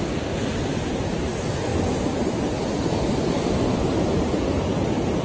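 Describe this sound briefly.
Gentle Atlantic surf: small waves breaking and washing up a sandy beach, a continuous rushing noise that swells a few times as waves break.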